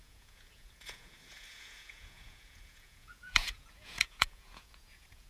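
A flat-coated retriever's dock-diving jump into a competition pool: three sharp slaps and splashes of water come close together between about three and four seconds in, over a faint steady hiss.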